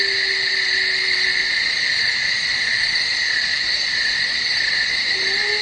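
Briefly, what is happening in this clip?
A steady high chirring like a chorus of night insects.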